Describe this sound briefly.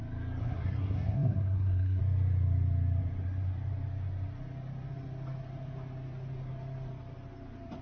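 Side-by-side UTV's engine droning at low speed on a rocky trail, heard from inside the cab.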